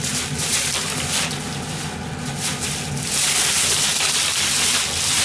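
Thin plastic bag crinkling and rustling as it is handled, louder and denser from about two and a half seconds in, over a steady low hum.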